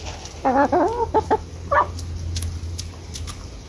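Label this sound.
chicken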